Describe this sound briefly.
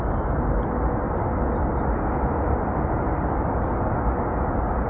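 Many short, high chirps from small songbirds, scattered through, over a steady low background rush.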